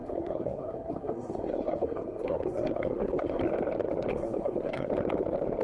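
Wind buffeting the microphone and tyres rumbling over a dirt trail as a mountain bike speeds downhill, with frequent sharp knocks and rattles as it hits bumps.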